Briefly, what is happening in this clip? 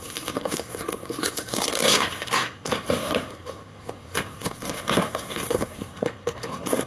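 Cardboard and paper packaging handled by hand: rustling, sliding and tapping of the box, its inner cardboard compartments and paper leaflets, in irregular bursts.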